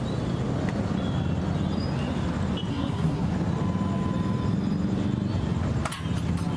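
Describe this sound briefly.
Steady rumble of road traffic and street noise.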